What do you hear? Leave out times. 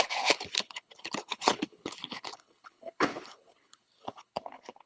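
Crinkling and tearing of the foil and cellophane wrappers on 2016 Bowman's Best trading-card packs and mini-boxes as they are unwrapped and handled, in irregular bursts of crackle.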